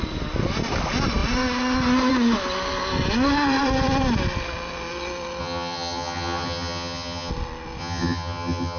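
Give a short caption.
RC boat's Kyosho GXR28 nitro engine buzzing at speed, its pitch rising and falling as the throttle changes and the boat turns.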